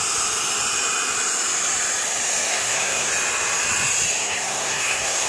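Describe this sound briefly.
Upright vacuum cleaner electric motor running flat out as a homemade leaf blower.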